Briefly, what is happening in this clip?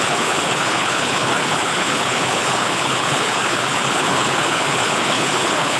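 Heavy rain falling in a steady downpour, an even hiss that does not let up.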